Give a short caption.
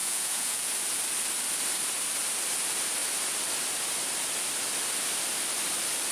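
Steady rushing of river water pouring over a low weir and churning into white water below.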